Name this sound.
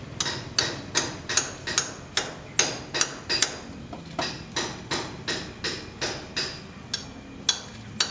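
hammer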